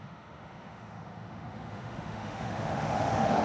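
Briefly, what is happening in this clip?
Road traffic passing on a main road: articulated lorries and cars go by one after another, the engine and tyre noise swelling as each passes.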